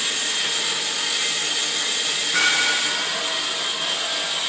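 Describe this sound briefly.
Horizontal foam splitting machine running steadily as it slices a PE foam sheet into layers: a continuous high hiss with a steady whine underneath.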